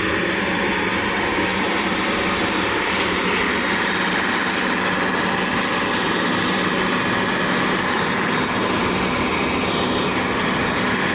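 Combine harvester running under load close up, its engine and threshing machinery making a loud, steady mechanical drone that grows a little louder about three seconds in.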